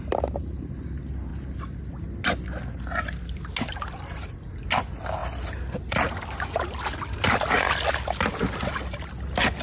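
A short-handled digging tool striking and scraping into stony, gravelly soil. There are about seven sharp knocks spaced a second or so apart, the first the loudest, and a stretch of rough scraping about three-quarters of the way through.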